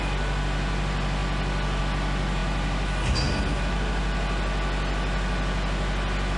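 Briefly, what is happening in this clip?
Kubota L4701 compact tractor's four-cylinder diesel engine running steadily while it handles a pallet on its forks.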